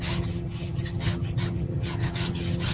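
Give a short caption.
Pencil sketching on paper: faint, quick scratchy strokes, many in a row, over a low steady hum.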